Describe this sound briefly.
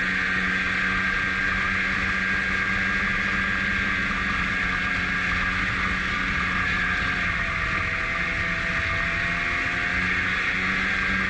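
Snowmobile engine running while the sled rides along a trail.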